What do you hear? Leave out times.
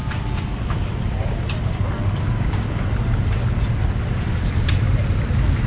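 Low, steady rumble of engines running.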